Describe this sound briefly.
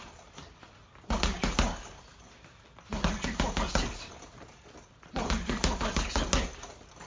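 Rapid flurries of gloved punches smacking a hanging Everlast heavy bag. They come in five quick bursts separated by short pauses, each burst a little longer than the last, as the punch count builds up.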